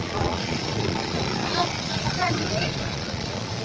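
Street noise: a steady low rumble of vehicles, with faint scattered voices of onlookers talking in the distance.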